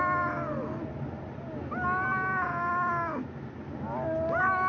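Cat yowling in long, drawn-out cries during a rough play-fight between a kitten and a larger young cat: one cry trailing off about a second in, another from about two seconds in, and a third starting near the end.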